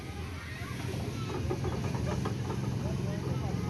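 Spinning teacup ride's drive machinery running with a steady low hum, under faint voices of the riders.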